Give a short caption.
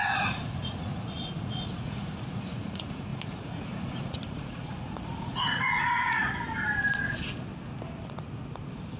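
Roosters crowing.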